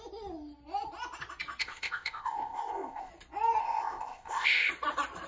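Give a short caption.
A baby laughing hard in repeated bouts of rising and falling giggles.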